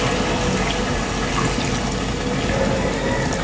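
Sprite (lemon-lime soda) poured in a steady stream from a plastic bottle into a pot of chicken and soy sauce, splashing into the liquid.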